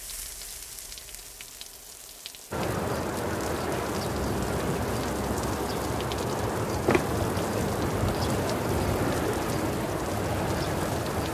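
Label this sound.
rain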